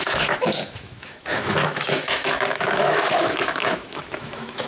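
Small plastic toy stroller rolled across a wooden tabletop, its wheels rattling and scraping, with clicks of plastic toy figures being handled.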